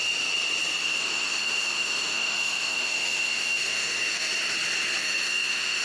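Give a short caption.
General Dynamics F-16 Fighting Falcon's turbofan engine running at taxi power as the jet rolls along the apron. It makes a steady high-pitched whine over a rushing hiss.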